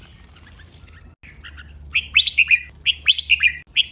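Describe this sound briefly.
Red-whiskered bulbul singing: bright phrases of several quick whistled notes, coming in short bursts with brief pauses between them.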